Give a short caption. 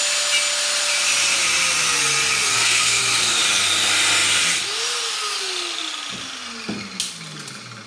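Corded angle grinder spinning up and cutting through a seized steel nut on a vacuum cleaner motor shaft, its whine dropping in pitch under load over a harsh grinding hiss.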